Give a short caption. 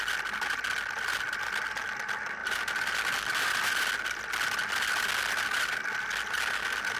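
Wind rush and constant rattling from a bike-mounted action camera on a mountain bike descending a rough dirt trail, jolted by the bumps. A steady high whine runs through it.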